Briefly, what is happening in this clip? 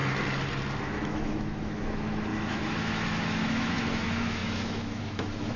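Ski-Doo Expedition SE 900 snowmobile engine running under a rider.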